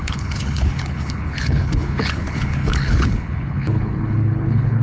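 Clicks and knocks as a landing net and a freshly caught flathead are handled on a plastic kayak, the two loudest knocks coming about two and three seconds in. The clatter stops about three and a half seconds in, leaving a steady low hum.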